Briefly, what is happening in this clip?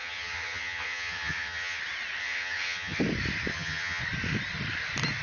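Lakeside wildlife calling without a break: a dense, steady chorus dotted with many short chirps.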